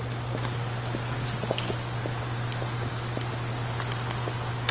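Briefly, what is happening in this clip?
Insects singing.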